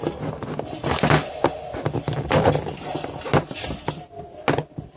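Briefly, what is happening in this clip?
Irregular clicks and knocks of plastic toy figures being handled close to the microphone, over a rustling hiss.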